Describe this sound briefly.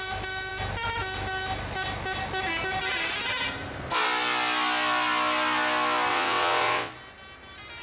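Convoy of semi-truck tractor units driving past, their drivers sounding air horns again and again in several tones over the engines' running.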